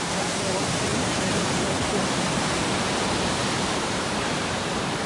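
Surf from a rough sea breaking and washing against a stone seawall and sandy beach: a steady rushing noise that swells a little a second or so in.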